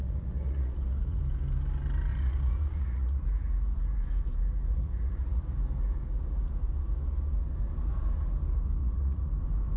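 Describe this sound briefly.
Car driving along city streets: a steady low rumble of engine and road noise.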